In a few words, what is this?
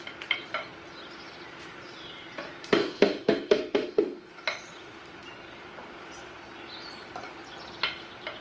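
metal tools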